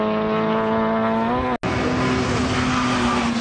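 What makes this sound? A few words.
rally car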